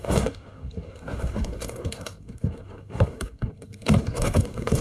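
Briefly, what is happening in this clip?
A taped cardboard box being opened by hand: irregular scratching, picking and tearing at the packing tape, with knocks against the cardboard.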